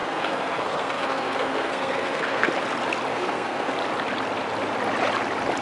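Fast-flowing floodwater rushing in a steady wash, with faint small splashes, as it runs against someone wading through a strong current.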